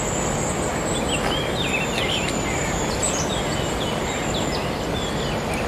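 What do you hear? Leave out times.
Countryside ambience: birds singing in short scattered chirps over a thin, steady high trill and a low background rumble.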